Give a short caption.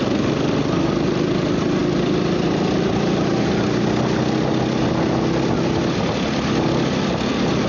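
Go-kart engine heard onboard, running continuously with its pitch rising and falling as the kart goes through the lap.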